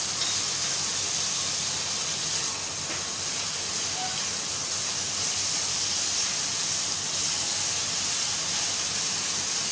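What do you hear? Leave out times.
Chopped tomatoes and coarsely crushed whole spices sizzling steadily in hot oil in a frying pan.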